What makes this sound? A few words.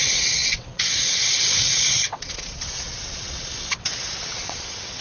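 sanding, spray can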